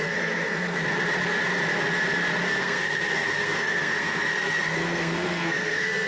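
Dirt modified race car's V8 engine under racing load, heard from inside the cockpit: loud, continuous engine noise with a steady high whine over it. The engine pitch shifts briefly about four and a half seconds in.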